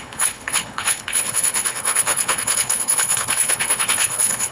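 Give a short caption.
Edge of a banded obsidian knife being abraded with a hand-held stone: a few separate scraping strokes.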